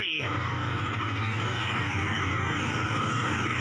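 Diesel locomotive engine running with a steady low drone at a railway station.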